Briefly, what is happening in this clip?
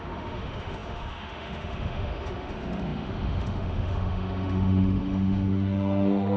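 Small propeller airplane flying overhead.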